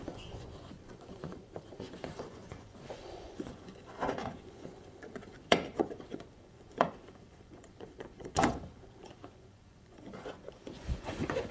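Hands unplugging the tumble dryer heater's white plastic wiring connectors: soft rubbing and handling noise, with a few sharp plastic clicks around the middle.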